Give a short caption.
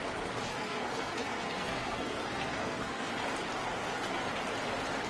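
Heavy rain pouring down, a dense steady hiss of countless drops on leaves, roofs and ground, easing slightly over time.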